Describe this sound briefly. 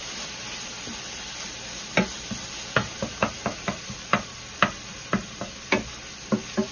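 Wooden spatula stirring an onion-tomato masala frying in a stainless steel sauté pan.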